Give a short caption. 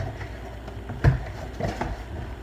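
Kitchen items being set down and moved on a countertop: a few separate knocks and clatters.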